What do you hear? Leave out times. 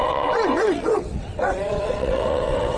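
Dogo Argentinos barking at each other.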